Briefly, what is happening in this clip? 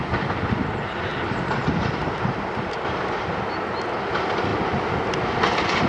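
Class 55 Deltic diesel-electric locomotive, its twin Napier Deltic two-stroke engines working, approaching and passing with a train of coaches.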